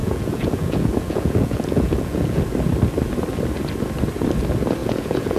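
Harness racing track sound as the pacers come up behind the mobile starting gate: a steady, low rumble of hoofbeats, sulky wheels and the gate car's engine, with wind on the microphone.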